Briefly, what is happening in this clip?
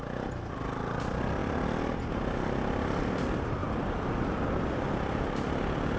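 Wind rushing over the microphone with the Bajaj Pulsar NS200's single-cylinder engine running beneath, as the motorcycle pulls away and rides at speed.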